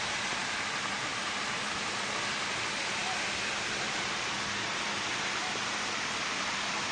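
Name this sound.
rain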